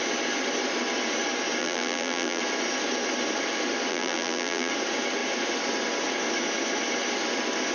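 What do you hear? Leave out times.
Motors of a rose engine lathe running steadily through a shallow ornamental cut: an even whine of many steady tones over a hiss.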